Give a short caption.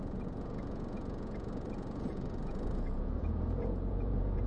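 Car interior noise while driving.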